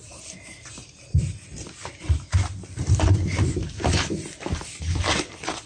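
Pug puppies scuffling and play-wrestling on a wooden deck, with irregular soft knocks and rustles that start about a second in, mixed with rubbing from the camera being handled.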